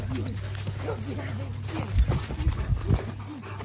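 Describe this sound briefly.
A dog running and playing, its paws thudding on the ground in several bursts, with a steady low hum underneath.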